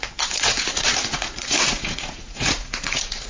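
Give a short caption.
Silvery foil wrapper of a hockey card pack being torn open and peeled back by hand: irregular crinkling and crackling of the foil.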